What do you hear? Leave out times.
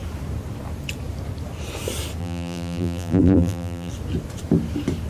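A man chewing and eating spicy chicken biryani.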